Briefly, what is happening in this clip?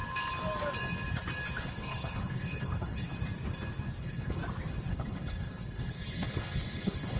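Narrow-gauge coal-fired steam locomotive (D&RGW K-36 Mikado No. 482) standing under steam: a steady whine with several overtones over a regular ticking.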